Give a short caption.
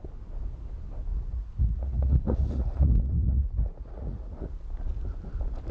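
Wind buffeting an outdoor microphone: a loud low rumble that comes and goes in gusts, with several brief lulls.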